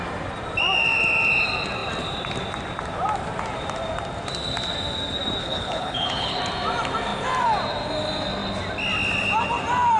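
Referee whistles at a multi-mat wrestling tournament: one loud, steady blast lasting just under a second about half a second in, another near the end, and fainter whistles at other pitches in between.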